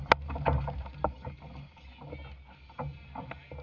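Wind buffeting the microphone with a steady low rumble, overlaid by scattered short knocks and clicks, the sharpest about a third of a second in.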